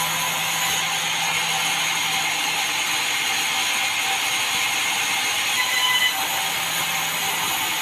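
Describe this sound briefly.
Band sawmill running and sawing red meranti timber.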